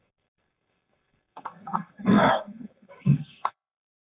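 Silence, then from about a second and a half in a few sharp clicks and short bursts of rustling noise, the loudest near the middle, ending with a click.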